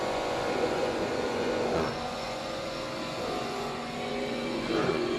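Weida VM 850 CNC vertical machining center running, a steady motor whine of several tones that shifts in pitch about two seconds in and again near the end, where it gets a little louder.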